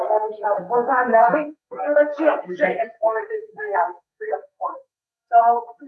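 A person's voice talking in a room, the words unclear, with short pauses about two seconds in and near the end.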